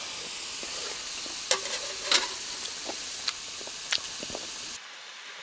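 Beef sirloin steak sizzling in a small square pan on a portable gas stove over a low flame, with a few sharp clicks and clinks of chopsticks against the pan and dishes, the loudest two about a second apart. Near the end the sizzle drops abruptly to a quieter hiss.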